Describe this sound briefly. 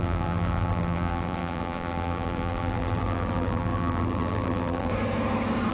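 Jeep Wrangler TJ's 4.0-litre inline-six running hard on a chassis dyno near the top of a full-throttle pull.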